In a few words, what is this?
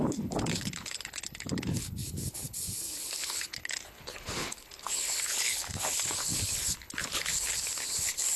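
spray can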